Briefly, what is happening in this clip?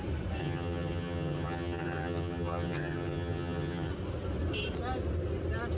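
Busy street ambience.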